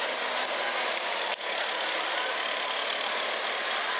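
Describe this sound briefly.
Go-kart engines running as several karts drive round the track: a steady, dense engine noise.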